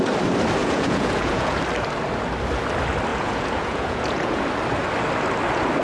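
Steady wash of water noise from finswimmers racing in a pool, with a sharper splash right at the start as they turn at the wall.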